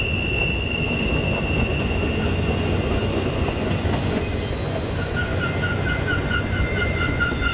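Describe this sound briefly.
Norfolk Southern trailer-on-flatcar freight cars rolling past on a curve: a steady rumble of the wheels on the rails.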